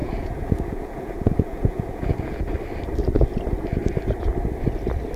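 Stream water heard underwater through a submerged camera: a steady, muffled low rushing with many small clicks and ticks.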